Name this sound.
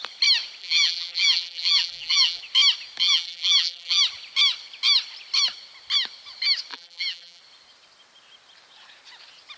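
bird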